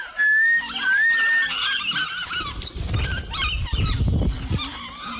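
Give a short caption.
Small birds chirping and chattering.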